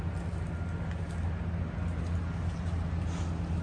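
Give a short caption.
A vehicle engine idling steadily, a low even hum, with a few faint taps.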